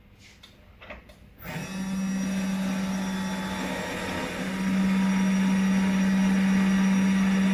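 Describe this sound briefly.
Coffee vending machine making a drink: a sharp click and a few small clicks.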